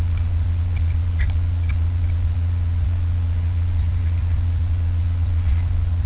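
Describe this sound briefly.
Steady low electrical hum in the microphone signal.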